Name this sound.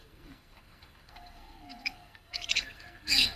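birds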